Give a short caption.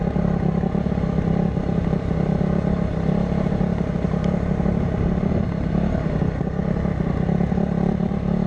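Honda CRF250 dirt bike engine running while being ridden.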